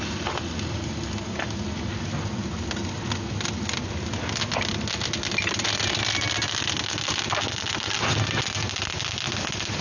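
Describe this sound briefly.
Chicken cooking on a charcoal grill, crackling and sizzling.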